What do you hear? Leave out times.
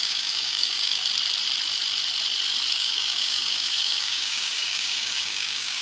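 Water spraying from a handheld garden sprayer nozzle onto tomato plants.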